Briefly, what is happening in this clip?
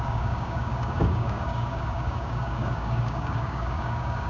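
HO scale model freight train running, empty hopper cars rolling along the track with a steady rumble and low hum, and a steady high whine.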